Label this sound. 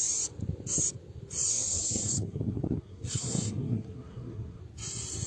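spray can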